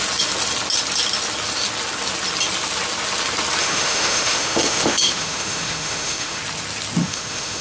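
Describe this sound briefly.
Chili garlic sauce simmering in a frying pan, a steady sizzle with scattered sharp pops.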